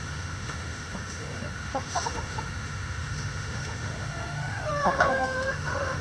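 Chickens clucking, with a few short calls about one and a half seconds in and a longer, drawn-out call with bending pitch about four and a half seconds in, over a steady low hum.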